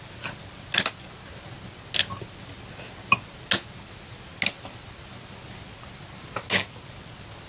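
A person eating from a glass bowl of rice with wooden chopsticks: scattered sharp clicks of chopsticks against the glass, with mouth sounds of chewing, picked up close by a clip-on microphone.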